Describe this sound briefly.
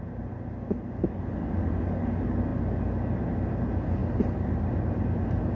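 Steady low background hum and rumble.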